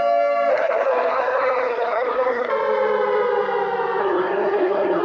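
Civil-defense-type siren wailing with one steady tone that slowly falls in pitch, like a siren winding down.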